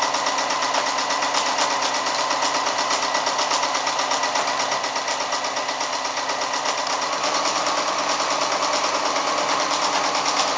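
Electric sewing machine running steadily at speed, sewing a long row of straight-stitch machine quilting. Its needle strokes make a fast, even chatter that stops suddenly at the end.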